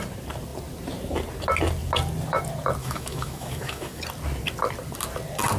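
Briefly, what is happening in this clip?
Close-up chewing and eating of catfish by hand, with many irregular sharp clicks throughout.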